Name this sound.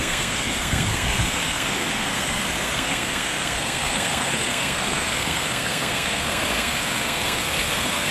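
river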